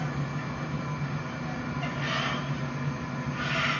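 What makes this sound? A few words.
furnace burner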